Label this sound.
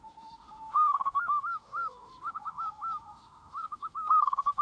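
zebra dove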